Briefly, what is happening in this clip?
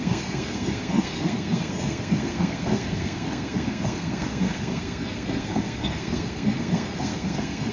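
Empty flat wagons of a Ro-Ro freight train rolling past, a steady rumble of wheels on the rails with faint clicks over the rail joints.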